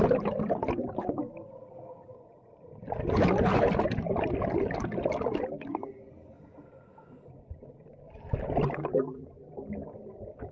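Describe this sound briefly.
Scuba diver breathing through a regulator underwater.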